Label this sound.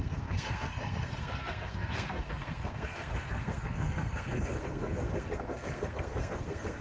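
locomotive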